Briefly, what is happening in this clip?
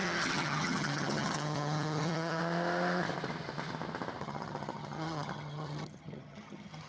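Rally cars accelerating hard past on the stage, engines revving up through the gears with repeated rising pitches and drops at each shift. One pass ends in an abrupt cut, and the next car revs up and down as it works through a bend.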